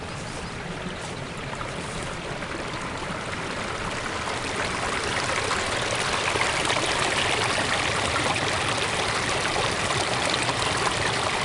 Wiese und Bach auf der Alp, wenig Wind, Wetter durchzogen mit blauem Himmel, Mond erscheint so langsam
Wiler (Lötschen), Schweiz, 8 July, 18:33